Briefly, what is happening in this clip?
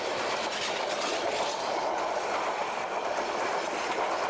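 Meter-gauge passenger train with a GT38ACL diesel locomotive passing at speed.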